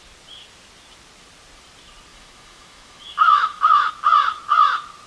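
A corvid calling off-camera: four loud calls in quick succession, each falling in pitch, starting a little past halfway through.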